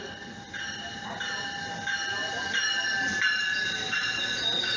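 Bilevel commuter train coaches rolling past with a high metallic squeal from the steel wheels, growing louder as the cars draw near.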